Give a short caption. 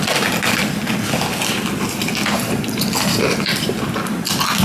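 A person biting into and chewing a toasted shawarma wrap.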